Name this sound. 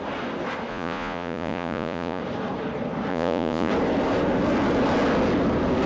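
jet aircraft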